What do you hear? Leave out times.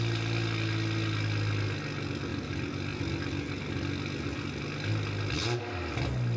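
BMW X3 M40i's B58 3.0-litre turbocharged straight-six cold-starting through a 200-cell downpipe with the OPF (petrol particulate filter) deleted.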